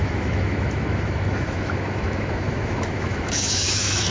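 Boat engine idling with a steady low hum, under a haze of water and wind noise; a brighter rushing hiss comes in about three and a half seconds in.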